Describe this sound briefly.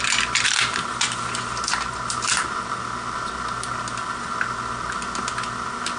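Plastic shrink wrap on a vinyl LP jacket crackling in scattered sharp clicks and snaps as it is picked at and slit along the jacket's edge with a utility knife.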